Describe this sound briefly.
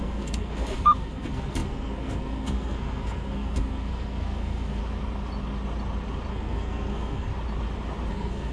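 Diesel semi-truck engine running, heard inside the cab as the tractor-trailer creeps and turns: a steady low rumble.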